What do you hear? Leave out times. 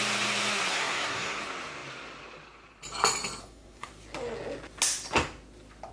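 Nutribullet blender motor running loud and steady as it purées a thick orange mixture.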